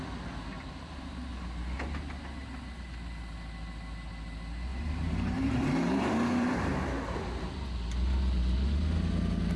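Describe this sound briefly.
Land Rover Discovery 1 V8 engine labouring under load as it crawls over rocks.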